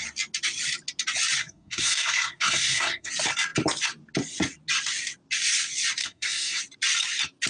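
Ivory black watercolour paste being worked by hand in an enamel tray: a run of about a dozen rhythmic rubbing and scraping strokes, roughly one every two-thirds of a second, as the wet pigment is mixed with water and gum arabic.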